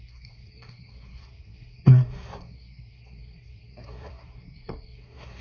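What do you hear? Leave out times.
Small rusty bolts and nuts and a flat iron blade clicking and knocking as they are set into a plastic tray.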